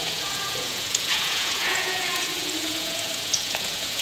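Lentil-batter vadas deep-frying in hot oil in a steel kadhai: a steady sizzle of bubbling oil with a few faint crackles.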